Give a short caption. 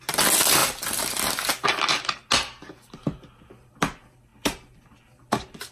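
A deck of tarot cards being handled.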